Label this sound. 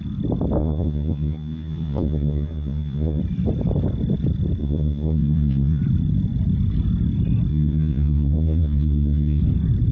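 rocket engine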